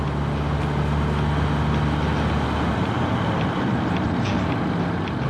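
Engine of an old Volga sedan approaching, its steady low running sound and road rumble growing louder, with a short sharper burst near the end as it pulls up.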